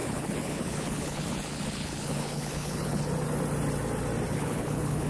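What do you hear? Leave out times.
Thai Seng Yon rice combine harvester running steadily while harvesting, a constant loud mechanical drone with a held low hum and a thin high whine.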